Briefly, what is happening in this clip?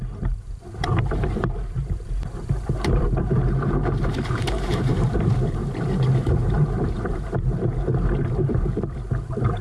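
Water splashing and repeated knocks against a plastic kayak hull as a small hooked shark is worked alongside and landed, over a steady low rumble of wind on the microphone.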